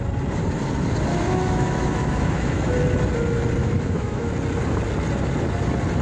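Motorcycle running steadily at road speed, a continuous low rumble heard from on board.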